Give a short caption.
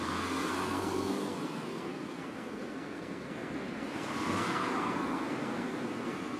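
Steady road traffic, with several cars swelling past and fading away.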